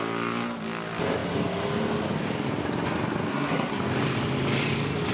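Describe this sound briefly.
Vintage motorcycle engines running and revving as several bikes and a scooter ride past one after another, the pitch rising and falling as they go by.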